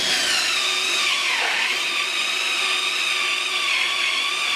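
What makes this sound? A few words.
drill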